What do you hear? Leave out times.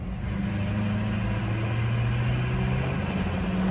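LLY Duramax 6.6-litre V8 turbo-diesel heard from inside the cab as the truck pulls away through the gears, its pitch climbing in each gear and dropping back at each shift.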